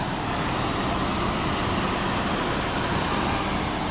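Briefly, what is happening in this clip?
Steady motor-vehicle noise with a faint low hum throughout.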